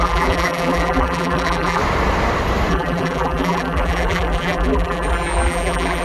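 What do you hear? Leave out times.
Buses running at a busy bus terminal: a steady engine rumble and traffic noise.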